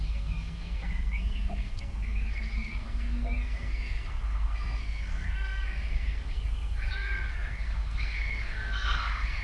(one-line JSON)
{"date": "2021-06-26 20:51:00", "description": "20:51 Berlin, Buch, Moorlinse - pond, wetland ambience", "latitude": "52.63", "longitude": "13.49", "altitude": "51", "timezone": "Europe/Berlin"}